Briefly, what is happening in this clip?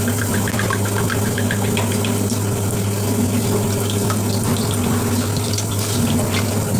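Sunflower oil poured in a thin stream from a plastic bottle into a nonstick frying pan, trickling and dripping faintly, over a steady low hum.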